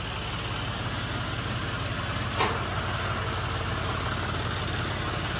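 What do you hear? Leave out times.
Tractor engine idling steadily.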